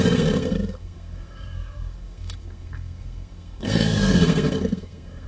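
Alligator bellowing: two deep, rumbling bellows, each about a second long, one at the start and one about four seconds later, with the throat puffed out and the head raised above the water.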